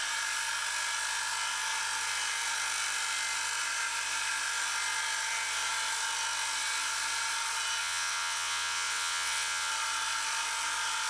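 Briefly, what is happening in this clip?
Oil friction test rig running under load: an electric motor spins a wheel against a part pressed onto it by a lever loaded with a 1 kg weight, the contact lubricated with Q8 Formula Advance 10W-40. It makes a loud, steady mechanical whine with several constant tones that holds unchanged throughout.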